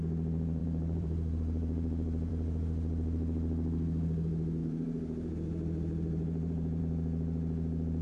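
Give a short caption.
The engines of an 85-foot deep-sea fishing boat running steadily at cruising speed: an even, deep drone with slowly wavering tones, over the rush of the churning wake.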